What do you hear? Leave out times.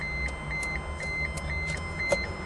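A Rover 200's dashboard warning alarm sounding with the key in the ignition: one high-pitched tone, steady but broken by short regular gaps, with scattered sharp clicks alongside. The cause of the alarm is unknown to the driver, who calls it really annoying.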